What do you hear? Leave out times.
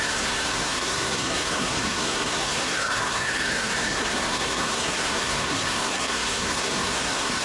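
Steady rush of water from a waterfall, with a few brief, faint high whistling tones.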